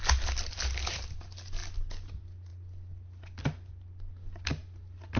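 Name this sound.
card pack wrapper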